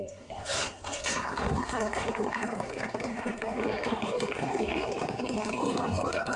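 Coffee poured in a thin stream from a jebena, a clay coffee pot, into small cups: a steady splashing of liquid, with a pitch that rises near the end as a cup fills.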